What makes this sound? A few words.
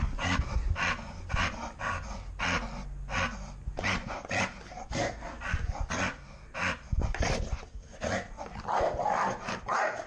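dog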